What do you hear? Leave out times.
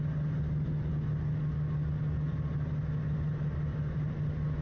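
Boat engine running with a steady, unchanging drone and a strong low hum.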